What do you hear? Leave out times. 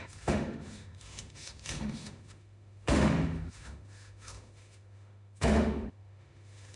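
Heavy knife cutting a seer fish (king mackerel) into cross-section steaks through the backbone on a plastic cutting board.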